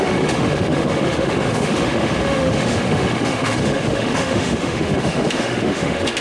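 Electric passenger cart driving along a hard floor: a steady rolling rumble and rattle with a faint, even motor whine, and a few sharp clicks in the second half.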